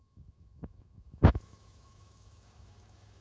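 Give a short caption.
A few short, dull thumps.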